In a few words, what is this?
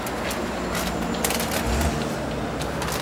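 spray paint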